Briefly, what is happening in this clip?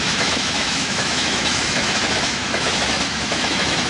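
Freight train of tank cars and gondola wagons passing close by: steel wheels clattering over rail joints in a fast, unbroken clickety-clack over a continuous rumble of the rolling train.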